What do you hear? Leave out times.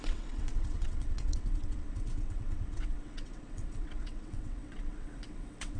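Irregular light clicks and taps from computer input devices, mouse or keyboard, as a brush is worked in an image editor, over a low rumble that comes and goes.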